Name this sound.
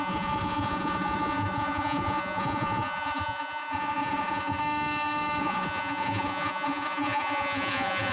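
train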